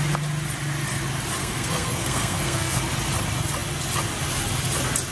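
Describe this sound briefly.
Steady low engine hum of motor traffic running through, with a stone pestle scraping and grinding green chillies on a flat stone mortar.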